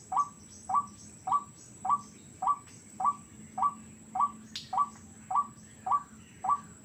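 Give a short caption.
White-breasted waterhen call played through a Bluetooth speaker as a lure.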